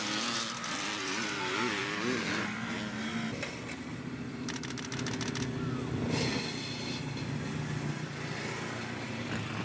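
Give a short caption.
Sand rail dune buggy engines revving hard as they climb and jump the sand, the engine pitch sweeping up and down again and again, with abrupt changes from one vehicle to the next.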